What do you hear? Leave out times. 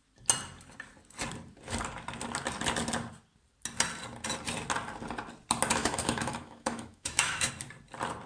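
Metal slotted skimmer stirring and lifting syrup-soaked tulumba pastries in a glass baking dish: crisp, sticky crunching in bursts.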